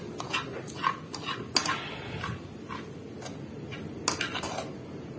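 A metal spoon scraping and clicking against a frying pan while scooping food out of it, in irregular clicks with a quick cluster about four and a half seconds in.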